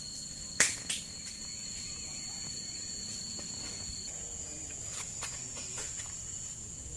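Steady high-pitched trilling of crickets or similar insects, in two tones; the lower one stops about three and a half seconds in. A few sharp clicks, the loudest about half a second in.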